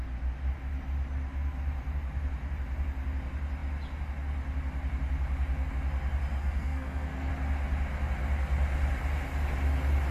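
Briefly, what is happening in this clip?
DRC1000 diesel railcar set rolling slowly past, its diesel engines rumbling low and growing louder as the cars come alongside.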